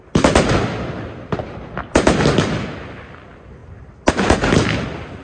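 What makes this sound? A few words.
fireworks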